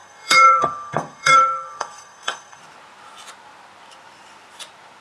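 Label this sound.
mixing bowl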